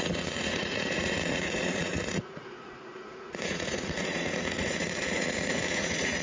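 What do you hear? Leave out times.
Stick (MMA) welding arc crackling and hissing as steel angle is welded onto the rods of a grounding loop.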